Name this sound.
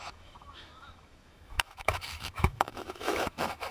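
handling noise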